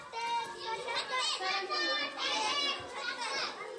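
Many children's voices at once, talking and calling out over one another.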